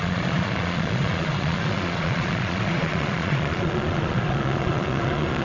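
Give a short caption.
Claas combine harvester with a Geringhoff corn header running while it harvests corn. Its engine and threshing machinery make a steady drone that grows louder as it approaches.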